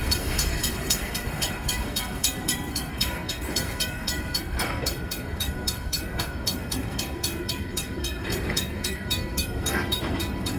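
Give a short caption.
Freight train cars rolling past a grade crossing.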